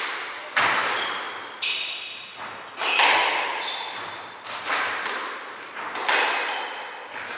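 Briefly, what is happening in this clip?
Squash rally.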